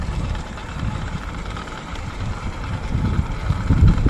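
80cc two-stroke motorized bicycle engine running while riding along, with wind rushing over the microphone; it grows louder near the end.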